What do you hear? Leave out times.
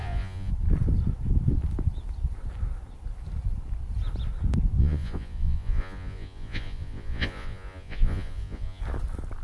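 Gusty rumble of wind and handling on a phone microphone outdoors.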